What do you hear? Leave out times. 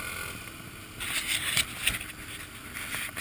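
Motorcycle engine running on the move, heard through heavy wind buffeting on the microphone.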